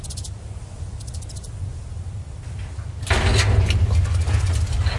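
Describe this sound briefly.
Soundtrack of a film playing over room speakers.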